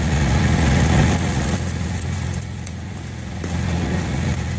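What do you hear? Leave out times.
Stick welding on steel.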